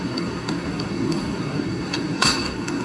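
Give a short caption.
A hard block of Parmesan scraped back and forth on a flat stainless-steel hand grater laid across a glass measuring cup: light scraping with faint ticks.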